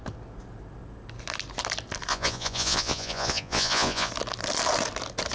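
Crinkly packaging being handled and crumpled, a dense run of irregular crackles starting about a second in and stopping shortly before the end, loudest around the middle.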